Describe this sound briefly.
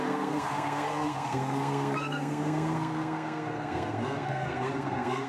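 Several banger racing cars' engines running and revving, their pitch rising and falling as they accelerate and back off, with tyres skidding on the loose track surface.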